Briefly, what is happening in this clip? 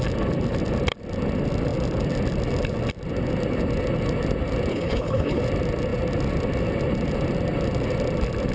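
Motorcycle engine running under way, heard from an onboard camera, loud and steady.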